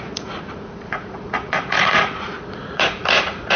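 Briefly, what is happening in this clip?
Thin metal projector mounting plates clicking and clacking against a wooden desk as a hand presses on their corners and they rock, in a series of irregular metallic taps. The clicking comes from a bent plate that does not sit flat.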